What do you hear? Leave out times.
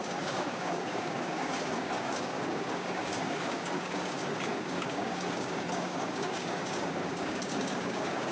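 Open passenger car of a steep cable-hauled incline railway rattling along its track, wheels clicking over the rail joints, with a low hum under the clatter that comes and goes.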